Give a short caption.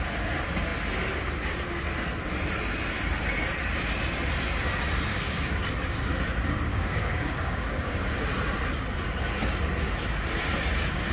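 Freight train of tank cars rolling slowly past at close range: steel wheels on the rails make a steady low rumble.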